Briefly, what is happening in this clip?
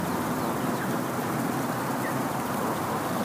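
Canada goose goslings giving a few soft, high peeps over a steady faint outdoor hiss.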